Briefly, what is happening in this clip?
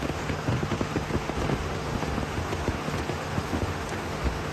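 Steady rain falling on a flooded yard, an even hiss dotted with many small drop hits.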